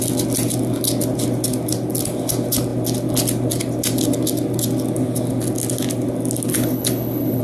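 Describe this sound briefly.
Foil-wrapped Kinder chocolate eggs rustling and clicking as they are handled, and the thin foil wrapper crinkling and tearing as it is peeled off an egg. A steady low hum runs underneath.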